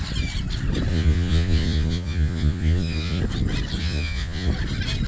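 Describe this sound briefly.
A flock of gulls calling: many short squawks and mews overlapping throughout.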